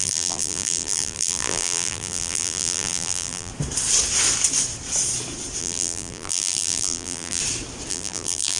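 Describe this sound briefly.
Hands rustling through a kinky curly hair closure and its lace on a wig cap, in irregular soft bursts with scattered light clicks.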